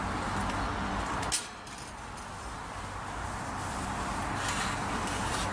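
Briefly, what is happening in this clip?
Steady road traffic noise from a nearby expressway, with a low hum under a dense hiss.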